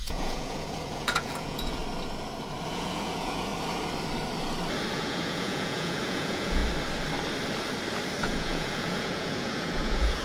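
Canister backpacking stove burner lit and burning with a steady hiss, with a few metallic clinks about a second in. From about five seconds, water is poured from a plastic bottle into a stainless steel pot set on the flame.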